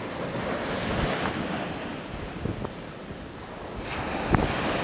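Ocean surf breaking and washing up a sandy beach, with wind buffeting the microphone. The wash dips in the middle and swells again as a new wave runs up the sand about three and a half seconds in, with a few short knocks near the end.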